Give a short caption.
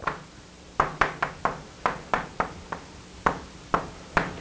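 Chalk on a blackboard while words are written: a quick, irregular series of sharp taps and clicks in short runs with brief pauses between them.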